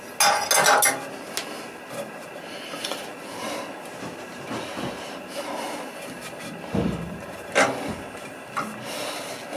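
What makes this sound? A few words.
lathe chuck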